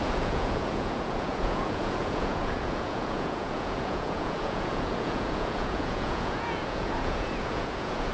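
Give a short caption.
Ocean surf breaking and washing up the beach around the pier pilings, a steady wash of surf. Low rumbles of wind on the microphone run under it.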